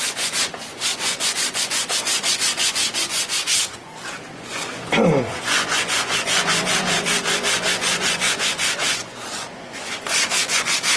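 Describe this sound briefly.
Hand sanding of a small wooden board.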